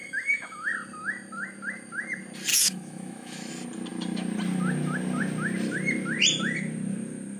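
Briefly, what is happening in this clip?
Cockatiel chirping.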